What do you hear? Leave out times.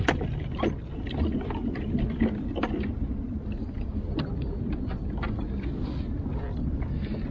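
Water lapping and slapping against a kayak's hull as it moves through choppy water, over a steady low rumble, with scattered small splashes and knocks.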